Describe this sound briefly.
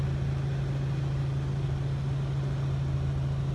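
Helicopter in flight, heard from inside the cabin.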